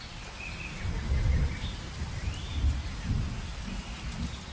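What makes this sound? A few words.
thunderstorm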